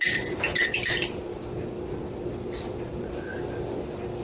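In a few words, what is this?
spoon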